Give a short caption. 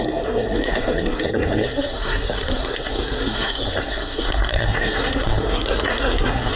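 Water sloshing and gurgling around the camera, muffled, with scattered small clicks.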